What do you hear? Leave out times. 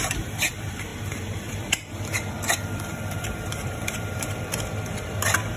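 Metal spoon scraping and clinking against a metal kadai as sautéed onions and tomatoes are stirred and mashed, in short irregular strokes over a steady low hum.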